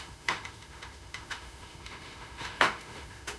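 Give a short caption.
A cat eating dry kibble from a plastic bowl: faint, irregular crunches and clicks.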